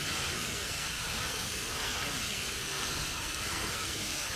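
Steady hiss of steam escaping from standing steam locomotives.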